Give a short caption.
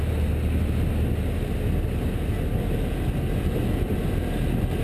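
BMW F650GS motorcycle engine running under way on a mountain climb.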